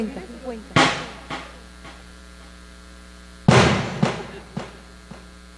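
Steady electrical mains hum in the broadcast sound system, broken by two sudden sharp sounds that fade quickly, about a second in and again a little past the middle, the second the louder.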